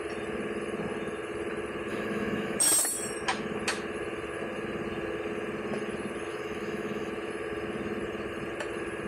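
A loud metallic clank with a brief ringing about two and a half seconds in, followed by two lighter metal clinks, as metal tools or parts strike each other under a car on a lift. A steady mechanical hum of a running machine or engine runs beneath.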